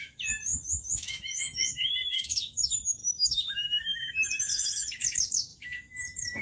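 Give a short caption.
Caged SRDC (sri rejeki dada coklat) songbird singing a long, rapid run of chirps, trills and short whistled phrases with only brief pauses, over a steady high-pitched tone.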